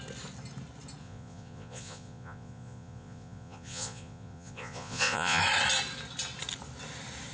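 Drinking from a large insulated water jug through its spout lid: faint sips and swallows with small clicks. About four and a half seconds in comes a louder rushing noise lasting about a second.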